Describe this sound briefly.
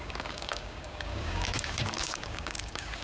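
A car tyre rolls slowly over plastic toys and other objects and crushes them.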